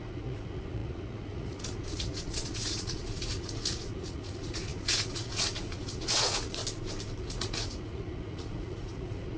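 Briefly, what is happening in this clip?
A foil trading-card pack wrapper crinkling and being torn open by hand.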